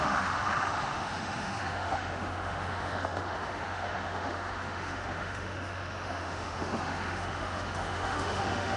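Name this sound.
truck engine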